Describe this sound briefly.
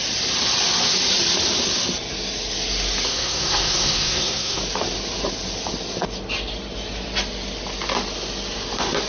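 Printing paper being peeled off a freshly inked linocut block, the tacky ink letting go with a sizzling, crackling hiss.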